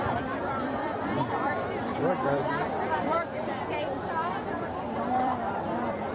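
Crowd chatter: many voices talking over one another at once, steady throughout, with no single speaker standing out.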